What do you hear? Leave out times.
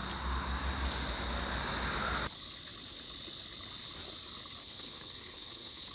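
A steady, high-pitched insect chorus.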